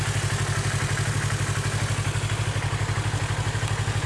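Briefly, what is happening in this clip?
Yamaha YZF-R25's parallel-twin engine idling steadily through an Akrapovic aftermarket exhaust.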